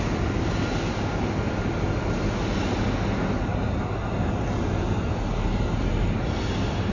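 A 12 kW laser tube cutting machine running: a steady, unbroken machine noise with no pauses.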